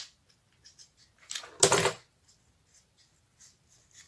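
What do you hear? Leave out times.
Burlap fabric rustling and scraping under fingers as it is pressed onto a plastic jar lid, with scattered small clicks.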